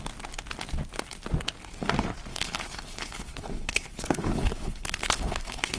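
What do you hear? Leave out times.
Hands crushing and crumbling dip-dyed gym chalk blocks and loose chunks: dense, irregular crunching and crackling, with louder cracks now and then.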